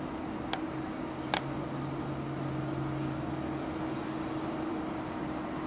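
Steady low machine hum with a constant pitch, with two short sharp clicks, about half a second in and again under a second later.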